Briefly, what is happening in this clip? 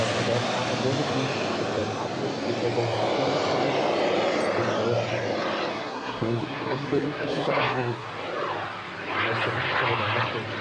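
Kerosene turbine engine of a large-scale radio-controlled Hawker Hunter model jet spooling up to full power for takeoff.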